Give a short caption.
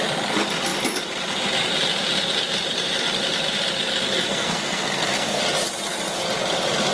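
Metalworking factory machinery running steadily and loudly, with a continuous metallic clatter and rattle over the drone.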